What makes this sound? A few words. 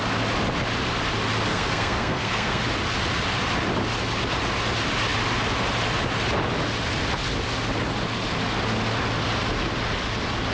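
vehicle wading water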